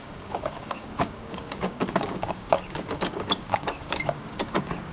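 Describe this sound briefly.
Plastic front drive wheel of a Craftsman self-propelled lawnmower being wiggled and pulled off its axle.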